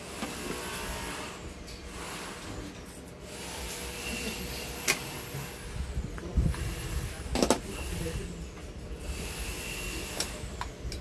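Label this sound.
electric screwdriver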